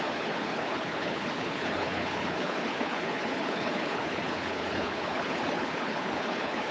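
Shallow mountain river running over rocks and boulders: a steady, even rush of flowing water.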